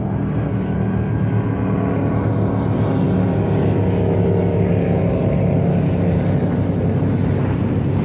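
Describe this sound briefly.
Engines of powerboats running at speed as they pass, a loud steady low drone.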